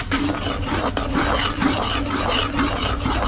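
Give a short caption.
A spoon scraping around a pot in steady, continuous stirring strokes, working a thickening milk-and-brown-sugar pera mixture over the fire, with two brief pauses.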